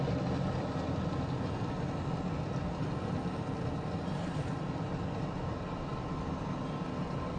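400-model wood pellet mill running steadily under load, its drive and die making a loud, even mechanical hum while pressing sawdust into pellets.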